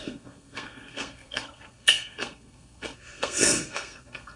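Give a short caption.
Close-up eating sounds of a person biting and chewing fresh cucumber.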